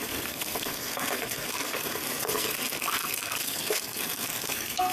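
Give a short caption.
Spinach and onion sizzling in oil in a pot as the spinach wilts down, stirred with a wooden spoon: a steady hiss with several sharp knocks of the spoon against the pot.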